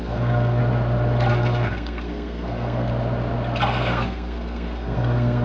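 Haier HLP21N portable washing machine agitating in its wash cycle: the motor hums in three spells of about a second and a half, with short pauses between, while water sloshes in the tub.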